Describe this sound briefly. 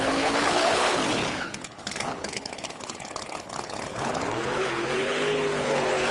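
Fox-body Ford Mustang drag car's engine revving hard through a burnout in two long pulls.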